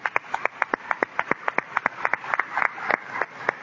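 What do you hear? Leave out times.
Sparse audience applause.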